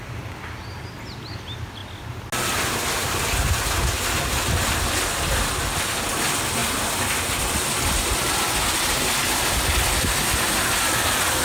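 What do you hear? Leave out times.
A few faint bird chirps over quiet outdoor ambience.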